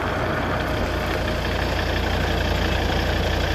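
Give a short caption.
A Volvo saloon car approaching on the road and pulling up, its engine running.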